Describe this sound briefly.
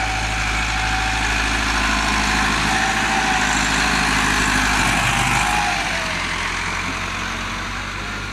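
Diesel farm tractor engine labouring under load as it pulls a trolley heaped with soil through loose sand.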